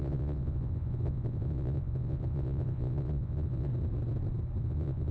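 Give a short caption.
A steady, loud low rumble with no separate events.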